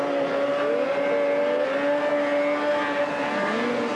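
Racing snowmobiles' two-stroke engines, Ski-Doo sleds among them, running at speed. More than one engine whines at once, each rising and falling in pitch as the sleds pass.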